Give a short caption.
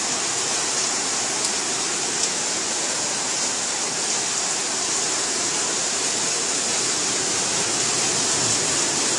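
Heavy thunderstorm rain pouring steadily, an even, dense hiss.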